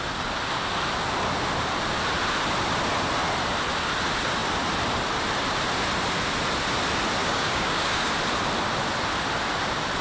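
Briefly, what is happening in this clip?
Air rushing over the microphone of a wing-mounted onboard camera on a 4.5 m Valenta Salto H101 RC glider in flight.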